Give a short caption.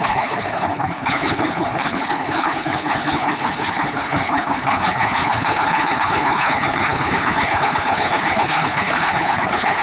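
Mini tractor's engine running steadily under load while its hydraulics raise a tipping trailer bed.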